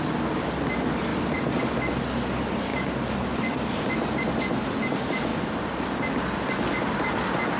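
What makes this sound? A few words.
alarm buzzer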